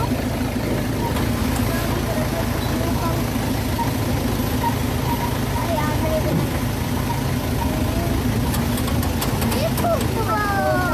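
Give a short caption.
Motorcycle engines running steadily at low speed, with faint voices mixed in.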